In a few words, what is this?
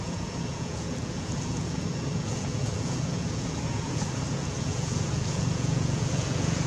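ambient noise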